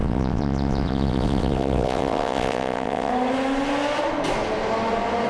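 A performance car engine revving hard under acceleration, its pitch climbing steadily through the second half.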